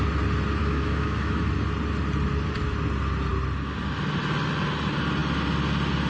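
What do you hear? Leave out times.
Kubota M6040SU tractor's diesel engine running under load as it drives a rotary tiller through wet paddy mud. The engine note and loudness change abruptly several times.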